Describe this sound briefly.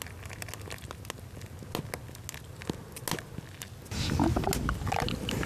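Handling of a camp coffee setup and an AeroPress-style coffee press: scattered light clicks and clinks.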